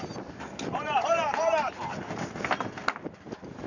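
A man's voice calls out in one drawn-out shout over background crowd noise. Scattered sharp metallic clinks come from hand tools working on a tractor.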